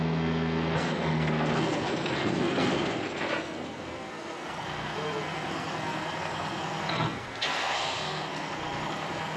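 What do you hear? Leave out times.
Heavy diesel semi-truck engine idling steadily.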